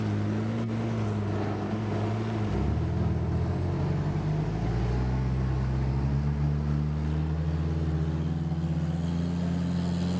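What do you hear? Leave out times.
Small 4x4 engines revving and labouring in mud, their pitch rising and falling with the throttle.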